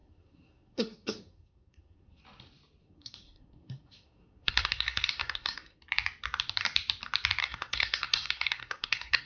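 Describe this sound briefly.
Fast typing on a DAGK Alloy40 Pro, an aluminium-cased 40% mechanical keyboard fitted with lubed Akko Wine White tactile switches: dense runs of keystrokes broken by short pauses.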